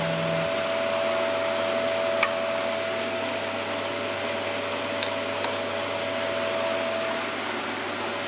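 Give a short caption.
A steady, loud motor running with a rushing air sound, like a shop vacuum or blower.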